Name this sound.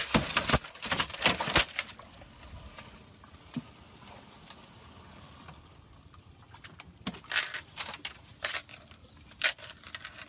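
water splashing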